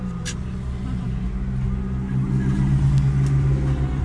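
Car engine and road noise heard from inside the cabin, a steady low hum that grows louder from about two seconds in as the car gathers speed. A single short click sounds about half a second in.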